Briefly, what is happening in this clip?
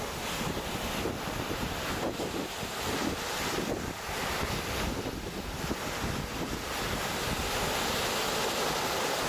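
Wind buffeting the microphone over the wash of surf breaking on the shore, rising and falling in gusts.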